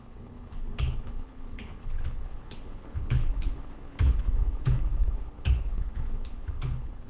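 Computer keyboard typing: a dozen or so irregular keystroke clicks over several seconds, some with a dull low thump.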